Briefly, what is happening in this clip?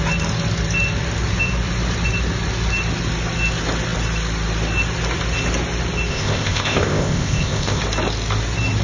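Bulldozer diesel engine running under load.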